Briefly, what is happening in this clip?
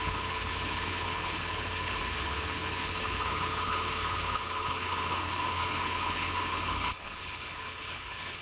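Large vertical sawmill band saw running steadily with a constant whine, its blade cutting through timber.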